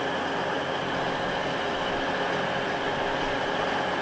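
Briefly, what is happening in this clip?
Diesel multiple unit's engines running steadily.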